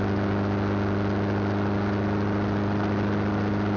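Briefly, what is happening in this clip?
Racing engine heard from an onboard mic, loud and running at steady high revs.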